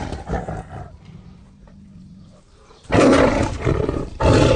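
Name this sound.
peccary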